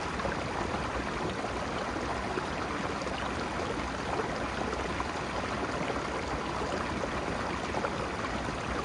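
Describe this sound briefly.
Stream running over moss-covered rocks: a steady, even rush of water.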